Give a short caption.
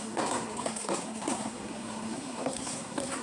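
Scattered light clicks and taps of a spoon and hands against a clear plastic tub as slime ingredients are stirred and the tub is tilted, over a steady hum.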